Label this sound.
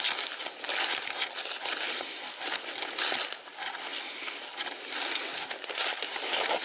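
footsteps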